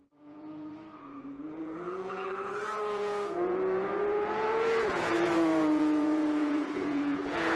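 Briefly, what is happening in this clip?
Porsche 911 GT3's naturally aspirated 4.0-litre flat-six at high revs, its note climbing and dropping in pitch again and again.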